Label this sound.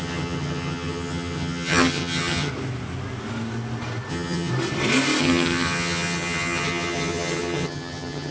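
car engine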